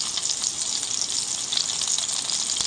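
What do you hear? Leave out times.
Cod and vegetable patties frying in shallow oil in a stainless steel pan: a steady sizzle with fine crackling throughout.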